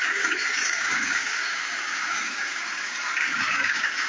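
Plarail EH500 toy train's small battery motor and gearbox running with a steady whine, its wheels rattling over the plastic track, the rattle swelling now and then.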